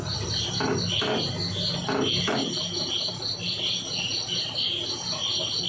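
A wooden spatula stirring rice in a two-handled kadai of boiling water, giving a few short scraping strokes in the first half. A cricket chirps steadily behind it, about four or five chirps a second.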